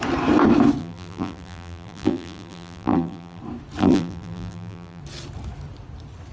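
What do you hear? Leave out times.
Bubble wrap and plastic packaging crinkling and rustling as a new electric multi cooker is unpacked, with scattered knocks and clunks as its cord, pot and lid are handled.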